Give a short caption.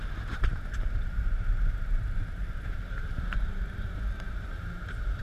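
Car driving on a snow-covered road, heard from inside the cabin: a steady low rumble of engine and tyres.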